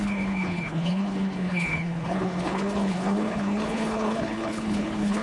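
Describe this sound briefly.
Rally car's engine heard from inside the cockpit at full stage pace.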